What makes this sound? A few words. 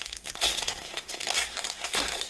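card pack wrapper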